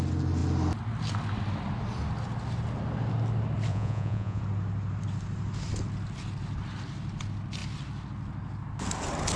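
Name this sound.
vehicle engine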